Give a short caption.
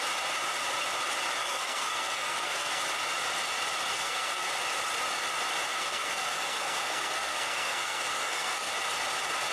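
Freight train passing.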